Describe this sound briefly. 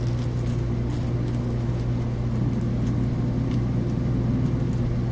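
A small bell rattling inside a plastic ball toy in a few faint, scattered jingles, over a steady low hum.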